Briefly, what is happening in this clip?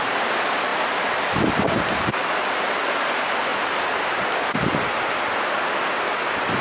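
Steady rushing ride noise of an aerial cable car cabin in motion.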